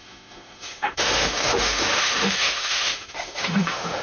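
A cardboard box being opened by hand: its flaps and the tissue paper inside rustle and crinkle for about two seconds, starting about a second in, followed by lighter handling noises.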